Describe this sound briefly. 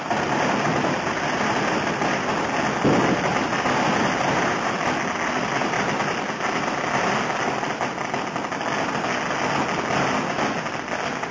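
Street fireworks and firecrackers going off nonstop, a dense crackle of many small bangs overlapping into one continuous din.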